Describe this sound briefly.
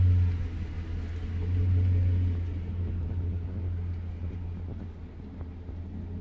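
A vehicle engine running with a low, steady rumble that slowly grows fainter, with a single sharp click late on.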